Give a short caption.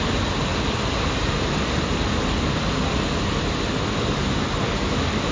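Steady, unbroken rush of a ferry under way: engine drone and propeller wash churning the wake, with a deep rumble underneath.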